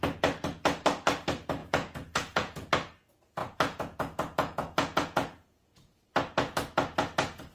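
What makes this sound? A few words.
cleaver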